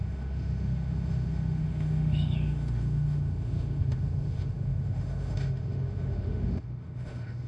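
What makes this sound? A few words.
metal mould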